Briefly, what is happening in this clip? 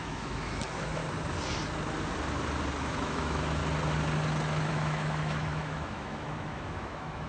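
A truck drives past on a city street.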